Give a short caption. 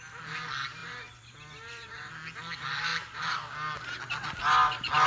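A flock of domestic geese honking over and over.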